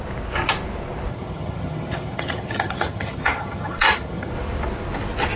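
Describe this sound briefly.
Scattered light clicks and taps of a screwdriver turning out screws and handling parts inside a laptop's case.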